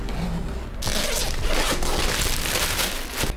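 Packaging on a gimbal box being torn and opened by hand. A quieter rustle gives way about half a second in to dense crinkling, tearing and scraping.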